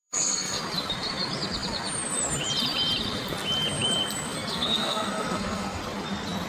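Shallow river flowing over stones, a steady rush of water, with small birds singing over it: quick high trills and a few short repeated whistles in the first half.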